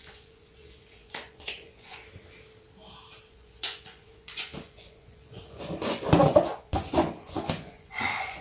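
Light rustling and tapping of hands handling clear plastic packaging and sticker sheets and pressing a sticker onto an inflated latex balloon, in scattered short clicks that bunch up and get louder about six seconds in. A faint steady hum runs underneath.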